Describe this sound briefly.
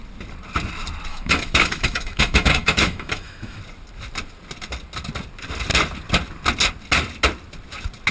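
Irregular knocks and slaps on a metal boat deck as a freshly caught halibut flops against it, some hits in quick clusters.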